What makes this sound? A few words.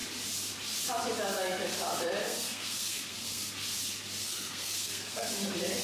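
slide board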